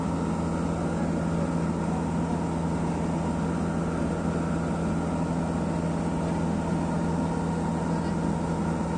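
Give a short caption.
Steady drone of a combine harvester's diesel engine and unloading auger running, with a tractor idling alongside, while paddy is unloaded into the tractor's trailer.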